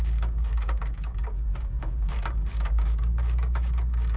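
Rapid, irregular clicking of a hand ratchet working the fasteners that hold a pickup's grille and chrome surround, over a steady low rumble.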